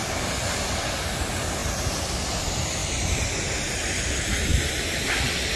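Steady rushing of a waterfall, with an uneven low rumble underneath.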